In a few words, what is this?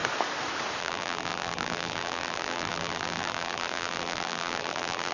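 river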